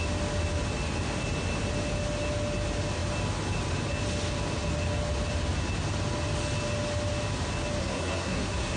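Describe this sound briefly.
EPDM rubber extrusion and microwave vulcanization line running: a steady machinery rush with a low hum and a few thin, steady whines.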